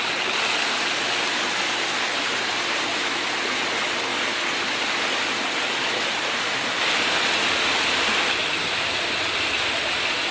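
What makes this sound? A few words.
pool waterfall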